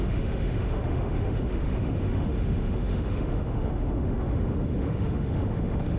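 Moving bus heard from inside beside an open window: loud, steady engine and road noise with a deep low rumble.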